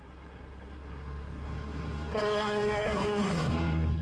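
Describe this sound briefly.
Scania 93M trucks with open exhaust pipes driving past: the engine note builds.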